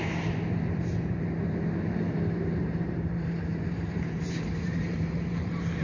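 Diesel locomotive engine running at a standstill: a steady drone with a constant low hum.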